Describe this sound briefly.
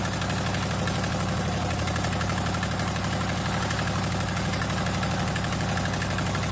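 Fishing boat's engine running steadily under way.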